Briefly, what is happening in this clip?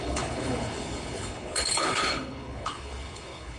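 Metal clinks and knocks of a lug wrench and wheel nuts as a car's front wheel is taken off.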